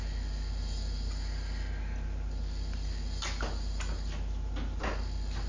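Steady low background hum with three brief clicks spread through it, from a plastic squeeze bottle of acrylic paint being handled and squeezed while pouring lines onto a canvas.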